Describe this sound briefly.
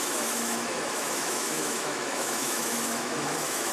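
UV flatbed inkjet printer running while printing a large plastic sheet: a steady mechanical whir from the print-head carriage and machine.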